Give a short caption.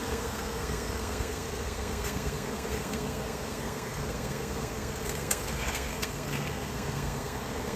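Honey bees buzzing steadily over an open hive, a continuous hum.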